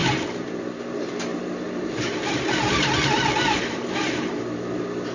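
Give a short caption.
Sewing machine stitching a seam along the bottom edge of a fabric dish towel.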